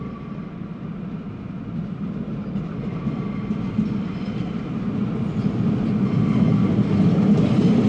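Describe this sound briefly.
SBB RABe 502 Twindexx double-deck electric train running past along the platform.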